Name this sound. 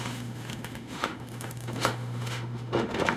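plastic film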